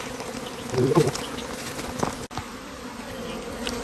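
Honeybees buzzing faintly around their opened ground nest, the buzz swelling briefly about a second in as a bee passes close. A small click comes a little after two seconds.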